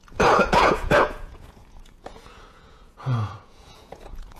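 A man coughs hard three times in quick succession about half a second in, with a mouthful of pizza. About three seconds in comes a short, low throat sound that falls in pitch.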